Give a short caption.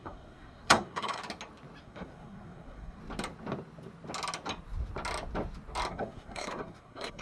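A hand ratchet clicking in quick, irregular runs as the tow hook bolts behind a Mazda Miata's front bumper are turned.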